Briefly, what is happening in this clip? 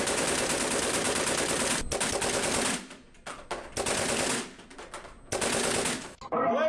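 Shootback robotic pan-tilt air cannon firing nylon paintball-calibre balls in rapid automatic bursts.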